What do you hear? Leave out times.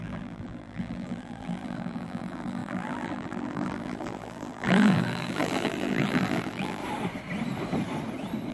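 Traxxas X-Maxx 8S RC monster trucks driving hard: their brushless electric motors and drivetrains whine up and down in pitch as they accelerate and let off, with tyres churning through slushy snow.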